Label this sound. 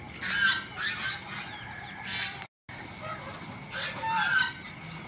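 goose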